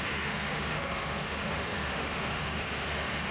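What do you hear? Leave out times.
Eurocopter EC145 rescue helicopter running on the pad with its rotor turning: a steady deep rotor and engine rumble under a high turbine whine.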